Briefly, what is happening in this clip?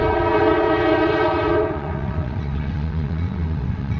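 A CSX freight locomotive's multi-chime air horn sounds a series of long and short blasts. Between blasts, the passing train's diesel engines and steel wheels on the rails run with a steady, loud rush.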